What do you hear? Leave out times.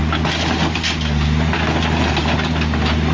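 New Holland B95B backhoe loader's diesel engine running steadily under load, with repeated knocks, clatter and crunching of concrete block and debris as its bucket breaks down walls.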